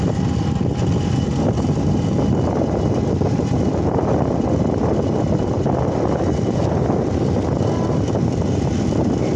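Steady engine and road noise of a vehicle travelling along a rough unpaved dirt road.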